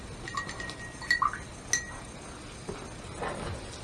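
A paintbrush being rinsed in a glass jar of water, tapping and clinking against the glass several times in the first two seconds, each clink ringing briefly.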